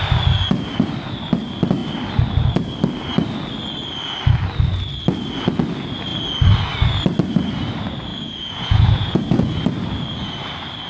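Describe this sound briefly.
Fireworks display.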